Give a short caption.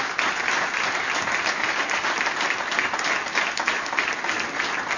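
A roomful of people applauding with hand claps.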